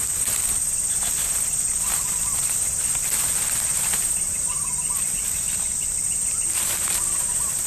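Steady high-pitched buzz of insects, with scattered rustling and clicks as a freshly caught eel and fishing line are handled, and a few faint short chirps.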